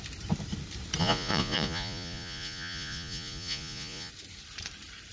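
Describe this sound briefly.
Hand-held hinged lime squeezer pressing lime halves over a ceramic bowl, with juice dripping into it and handling clatter.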